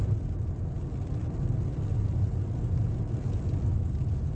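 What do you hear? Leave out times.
Car driving on a wet road, heard from inside the cabin.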